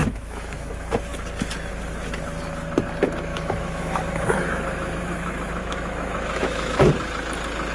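Toyota Land Cruiser's 3.0-litre D-4D four-cylinder turbodiesel idling steadily. A few light clicks come as the glove box is pushed shut, and a heavier thump about six and a half seconds in comes as the driver's door is shut.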